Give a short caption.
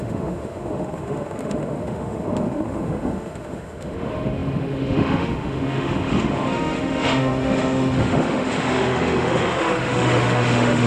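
Aircraft passing low overhead.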